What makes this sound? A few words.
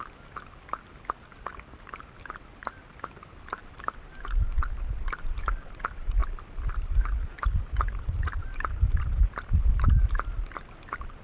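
puma drinking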